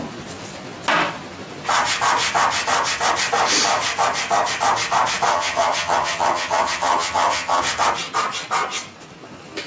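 Two sharp knocks about a second apart, then a fingertip rubbing powdered earth into paper in quick, even, scratchy strokes, about six a second, for some seven seconds, stopping near the end. The earth is being worked into the paper to make an earth-colour swatch.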